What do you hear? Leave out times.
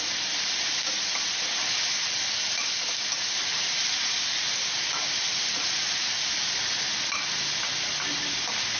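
Chopped shallots and tomato sizzling steadily in hot oil in a kadai while a steel ladle stirs them, scraping and clicking against the pan now and then, as they are sautéed down until the tomato turns to a paste.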